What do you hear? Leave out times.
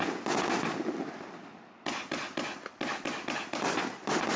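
Raccoon Fireworks 42-shot, 1.2-inch 1.4G pro firework cake firing.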